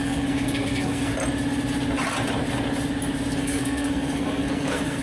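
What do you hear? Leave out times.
Steady machine hum with a fine rapid flutter, with a few sharp metal knocks and clicks over it.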